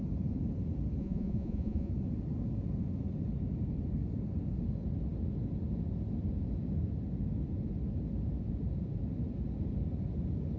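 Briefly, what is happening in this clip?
Steady low rumble of an Airbus A321's engines and rushing airflow heard inside the passenger cabin as the airliner climbs out above the clouds.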